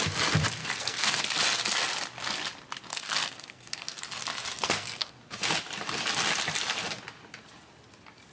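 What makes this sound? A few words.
plastic bag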